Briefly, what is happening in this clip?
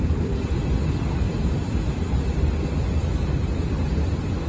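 A train running on the rails, with a steady low sound of wheels and cars.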